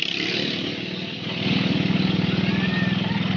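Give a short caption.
Small motorcycle engine running steadily while riding along.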